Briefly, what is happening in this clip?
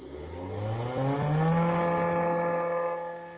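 Belt-driven pulveriser (hammer-type grinding mill) and its electric motor starting up.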